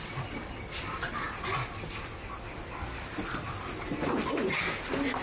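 Husky, wolf hybrid and pug playing rough together: scuffling bodies and paws with small whiny dog noises, then a louder burst of dog vocalizing about four and a half seconds in.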